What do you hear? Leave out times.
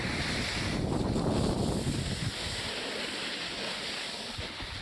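Wind buffeting the camera's microphone while sliding down a ski slope, with the hiss of the snow under the board or skis swelling and fading.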